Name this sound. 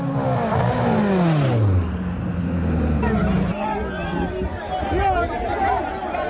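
car engine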